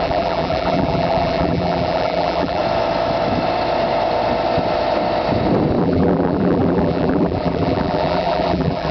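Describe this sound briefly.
Diesel engine of a crane truck running steadily to power its hydraulic knuckle-boom crane while it swings a suspended crawler dozer, with a steady whine over the engine noise.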